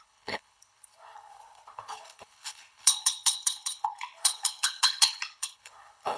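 Wire whisk beating egg and milk in a ceramic bowl, its wires clicking fast and sharply against the bowl for nearly three seconds, the loudest sound here. Before it, a short soft splash of milk poured into the bowl.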